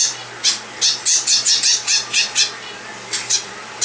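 Zebra finch fledgling giving a run of short, high-pitched begging calls, about a dozen in quick succession, then two more after a brief pause. The chick is still hungry after a hand feeding.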